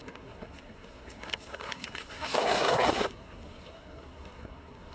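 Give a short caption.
Car tyre rolling onto and crushing small objects on asphalt.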